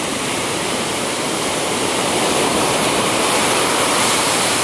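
Ocean surf breaking and washing onto a beach, a steady rush of water that swells a little partway through.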